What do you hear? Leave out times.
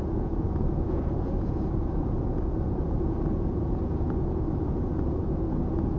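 Domestic cat purring steadily and close up as its head is stroked: a continuous low rumble with a crackly, popping texture.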